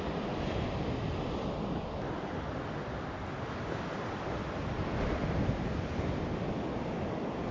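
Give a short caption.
Surf washing onto the beach in a steady rush, with wind buffeting the microphone.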